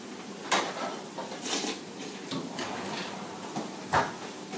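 Metal spoon scraping and tapping in a ceramic bowl while eating: a few short clinks and knocks, the loudest a little after three and a half seconds in.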